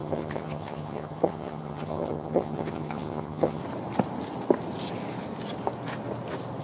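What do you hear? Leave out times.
Footsteps of a person and a dog walking on asphalt, heard as scattered, irregular light clicks and scuffs over a faint outdoor background.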